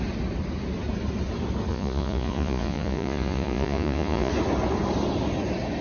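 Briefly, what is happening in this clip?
Tank cars and covered hoppers of a long freight train rolling past at track speed: a steady, loud noise of steel wheels on rail.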